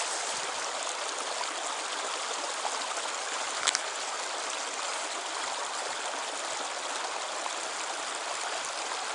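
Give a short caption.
Shallow, stony river running over rocks.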